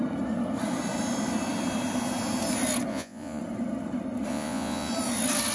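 Small engine of a hydraulic forging press running steadily at a constant speed, with two brief dropouts, about a third of the way in and near the end.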